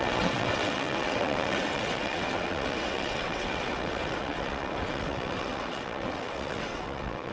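Freight train hopper wagons rolling past, with a steady rumble and clatter of wheels on the rails that slowly fades as the end of the train moves away.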